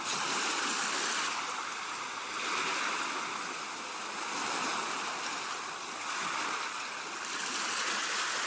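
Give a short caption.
Small, calm sea waves breaking on a sandy beach and washing back.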